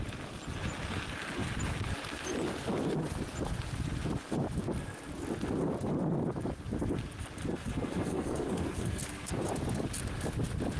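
Mountain bike ridden over a bumpy dirt-and-grass trail: a rough rolling rumble of tyres and frame with knocks and rattles, busiest about nine seconds in, and wind on the microphone.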